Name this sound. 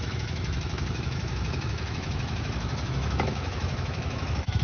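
juicer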